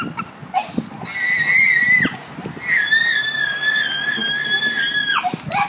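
A child screaming: two long, high-pitched held screams, the first about a second long, the second over two seconds long and dropping off in pitch at its end.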